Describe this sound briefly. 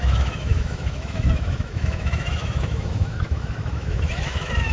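Small electric motors and geartrains of two RC rock crawlers, a Traxxas TRX-4 '79 Ford Bronco and a Redcat Gen7 Pro, whining and rising and falling in pitch with the throttle as they crawl down a dirt slope.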